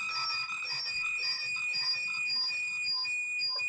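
Audio feedback howl in a CleanFeed and Zoom call: loud, steady high ringing tones, with a higher squeal pulsing on and off about twice a second. It is a feedback loop through the connection, which the players trace to Zoom's audio being left unmuted while CleanFeed runs, without earbuds on both ends.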